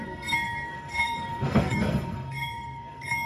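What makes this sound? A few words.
train bell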